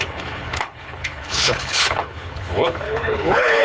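Dressing-room bustle: scattered knocks and clicks and brief voices. Half a second before the end, a group of men breaks into loud, drawn-out cheering shouts.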